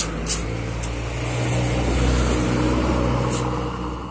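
A motor vehicle's engine hum going past, swelling to its loudest about two seconds in and fading near the end. A few short high ticks are heard early on and once more later.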